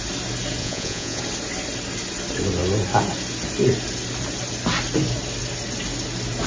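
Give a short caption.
Kitchen faucet running steadily into the sink during dishwashing.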